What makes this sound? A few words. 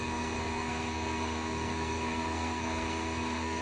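electrical hum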